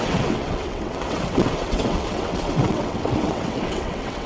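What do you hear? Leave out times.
Elephants wading and splashing in a shallow waterhole, with a run of irregular splashes, over wind noise on the microphone.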